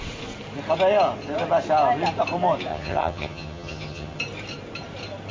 Leopld ha-Sheni St, Acre, Israel - Port
Ocean, Restorant, Port
3 May 2018